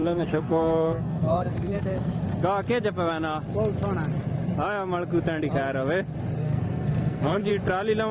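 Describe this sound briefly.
Steady low drone of tractor engines and a tractor-driven wheat thresher running, under a man's voice talking in several loud stretches.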